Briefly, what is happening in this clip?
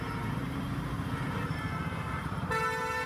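Vehicle horns honking in slow, jammed traffic: about half a dozen short horn blasts.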